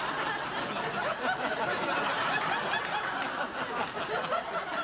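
Studio audience laughing, a continuous crowd laugh after a punchline.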